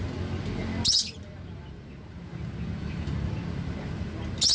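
Caged lovebirds giving two short, shrill, high-pitched screeches, one about a second in and one near the end, over a steady low background rumble.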